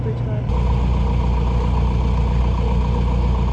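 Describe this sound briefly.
Steady low hum of a vehicle engine idling, heard amid street background noise.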